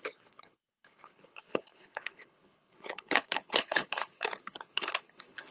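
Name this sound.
paper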